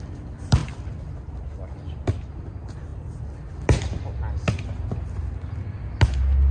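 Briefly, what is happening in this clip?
A volleyball being struck by hands and forearms during a rally.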